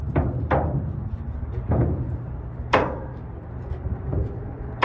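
Five sharp metal clunks with a short ring from the hood and hood latch of a 1957 Plymouth Sport Suburban as the hood is pushed down and then worked at the latch. The loudest clunks come about three seconds in and near the end.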